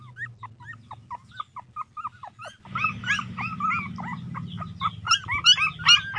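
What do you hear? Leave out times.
Nineteen-day-old puppies whimpering.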